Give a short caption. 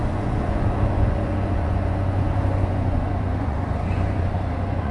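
Motorbike engine running as it rides through city traffic, with the steady rumble of surrounding vehicles.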